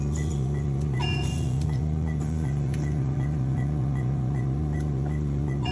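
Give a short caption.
Steady low machine hum with a faint quick series of high beeps, and occasional short plastic clicks and rustles as a drip set is fitted to an IV fluid bag and its line primed.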